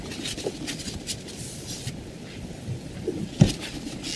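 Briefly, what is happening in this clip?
Sharpening stone on the guide rod of a Hapstone R2 knife sharpener rasping along a chef knife's edge in continuous strokes.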